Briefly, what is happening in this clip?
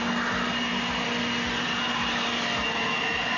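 Handheld leaf blower blowing dust off a concrete yard.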